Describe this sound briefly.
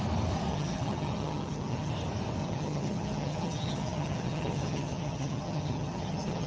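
Steady engine and road noise from inside the cabin of a moving vehicle.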